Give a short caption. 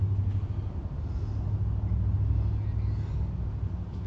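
Steady low machine hum in a workshop, with faint light ticks over it.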